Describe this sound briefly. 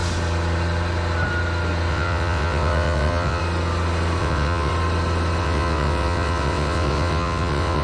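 New Holland T7030 tractor's six-cylinder diesel engine running steadily at low revs while the tractor, hitched to a Beco Carrier hooklift trailer, moves off slowly.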